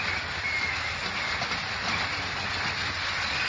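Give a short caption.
Freight train of autorack cars rolling past at close range, steel wheels clattering over the rail joints.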